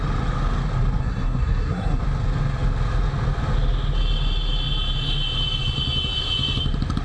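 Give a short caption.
Royal Enfield Classic single-cylinder motorcycle engine running through a Neo aftermarket exhaust while riding, a loud, heavy bass exhaust note.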